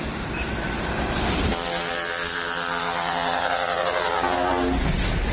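Truck trumpet air horn (the multi-trumpet 'kapal darat' land-ship horn) blown in one long blast of about three seconds, starting about one and a half seconds in. Truck engine and road rumble runs underneath.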